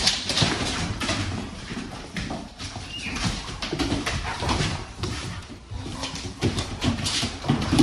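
An adult pit bull and two puppies play-fighting on a tile floor: a busy scuffle of paws and claws clicking on the tiles, mixed with short dog grunts and play growls.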